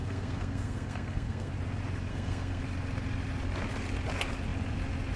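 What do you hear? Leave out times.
Toyota 4Runner's engine running at a low, steady pace as the truck crawls over rocks, with a couple of light clicks.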